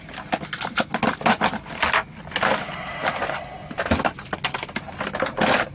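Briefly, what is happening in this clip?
Small tools and objects being handled and set down on a workbench: irregular clicks, knocks and light clatter, including a small wire brush laid down.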